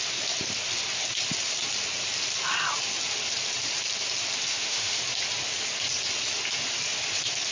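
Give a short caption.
Torrential rain pouring down and splashing on the road and hard surfaces: a steady, even hiss with scattered sharper taps of individual drops.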